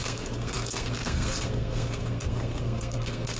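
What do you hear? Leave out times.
Trading cards being handled and flipped through, with irregular small clicks, slaps and crinkles of cards and pack wrappers, over a faint steady hum.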